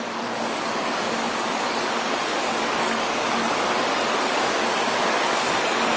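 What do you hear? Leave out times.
Kyushu Shinkansen train pulling into the station.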